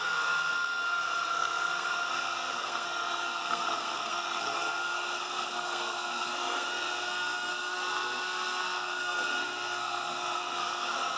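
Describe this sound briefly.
Handheld belt sander running at a steady pitch, its belt sanding the edge of a clear plastic aircraft canopy.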